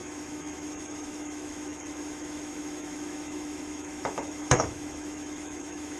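Welding helmet set down on a wooden workbench: two light clicks about four seconds in, then one sharp knock. A steady hum runs underneath throughout.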